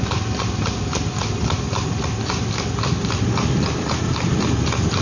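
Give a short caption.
Marwari horses' hooves striking a paved road in a quick, steady rhythm of clip-clops as they trot and canter.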